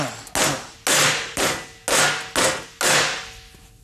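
A hammer striking a '66 Chevy pickup's steel front fender, knocking off thick old Bondo body filler: seven sharp blows, about two a second, each with a short metallic ring.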